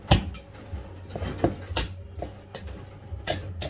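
A kitchen knife knocking and prying at the top of a tin of Guinness: a few sharp metal taps at irregular intervals, the loudest near the start and about three and a half seconds in.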